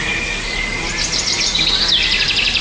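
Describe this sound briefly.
Several songbirds singing, a busy mix of short chirps and fast trilled phrases, over a steady faint outdoor hiss.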